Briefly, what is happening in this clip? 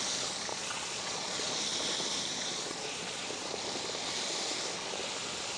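Turmeric-marinated chicken pieces deep-frying in a wide pan of hot oil: a steady, loud sizzle of bubbling oil that swells and eases in slow waves, with a couple of faint clicks.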